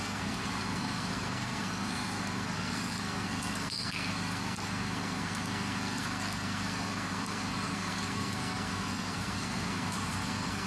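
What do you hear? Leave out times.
A steady low hum throughout, with a few short, sharp clicks.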